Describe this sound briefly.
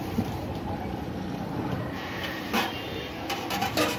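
Steady street traffic rumble, with scattered sharp clicks and knocks of steel pots, bowls and spoons being handled at a street food cart.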